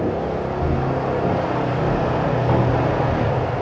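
Motor scooter engine running steadily, its hum growing a little louder towards the middle.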